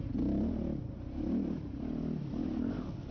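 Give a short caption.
Yamaha YZ250F four-stroke single-cylinder dirt bike engine running at low trail speed.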